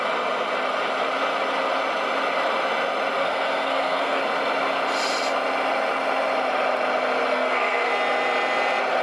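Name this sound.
RC truck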